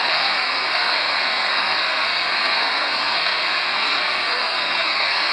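Manavgat waterfall's whitewater rushing as a steady, unbroken wash of falling and churning water.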